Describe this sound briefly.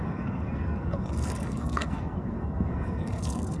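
Water trickling and lapping along the hull of a moving kayak.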